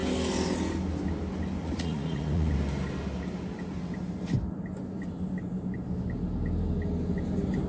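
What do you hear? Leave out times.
Street traffic heard from inside a waiting car's cabin: a steady engine hum, with vehicles driving past.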